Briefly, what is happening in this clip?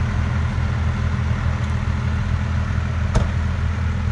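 Pickup truck engine idling steadily.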